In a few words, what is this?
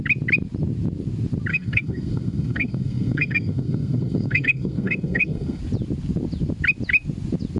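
bulbul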